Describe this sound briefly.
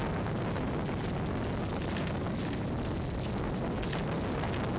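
Wind buffeting the microphone over a boat's motor running, filmed from a moving boat on open water.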